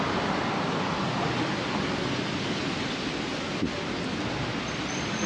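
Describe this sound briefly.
Street traffic noise: a steady wash of vehicle sound that slowly fades.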